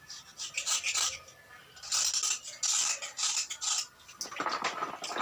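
Steel kitchen knife blade scraping the edge of a wet piece of raw slate stone, peeling off its reddish outer layer, in short irregular scrapes.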